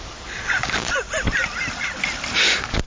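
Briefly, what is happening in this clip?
Fat tyres of an ICE Full Fat recumbent trike rolling through a muddy puddle and wet leaves.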